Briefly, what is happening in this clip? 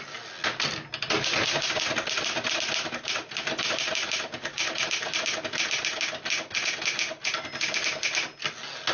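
1954 Alpina SK24 manual typewriter being typed on quickly.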